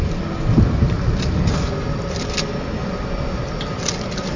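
Tap water running into a stainless-steel sink as a gutted scorpionfish is washed, with a few light clicks as a bamboo sasara brush scrubs the blood out along its backbone.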